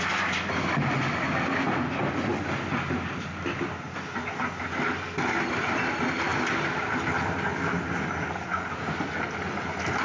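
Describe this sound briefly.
Hydraulic excavator's diesel engine running steadily under load while its bucket digs into and drops broken rock.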